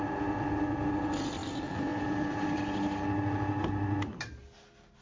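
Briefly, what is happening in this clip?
Drill press (Scheppach DP Vario 18) running with a steady motor hum while a Forstner bit bores into the wooden drill table.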